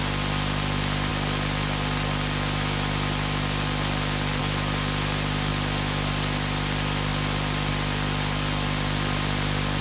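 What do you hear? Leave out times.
Steady static hiss with a low electrical hum underneath: background noise of the recording, with no speech.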